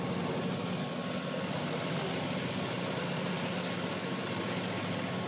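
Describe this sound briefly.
A diesel-electric freight locomotive working at full throttle passes close by.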